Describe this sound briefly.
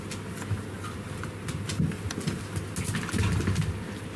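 Corgi paws and claws pattering and clicking on a hard wood and tile floor as puppies and their mother move about.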